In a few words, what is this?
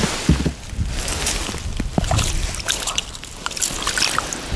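wind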